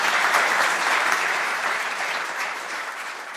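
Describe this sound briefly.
Audience applauding.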